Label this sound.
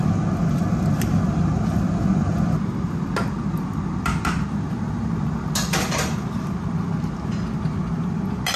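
pot lid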